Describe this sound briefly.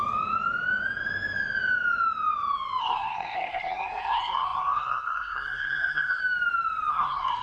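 Scania GCBA 5/32 fire engine's siren wailing.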